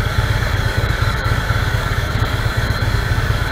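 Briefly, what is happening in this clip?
Electric garage door opener running as the sectional door rolls up.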